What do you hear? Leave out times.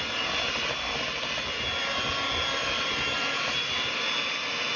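Electric hand mixer running steadily, its twin beaters whipping through mashed sweet potato in a bowl.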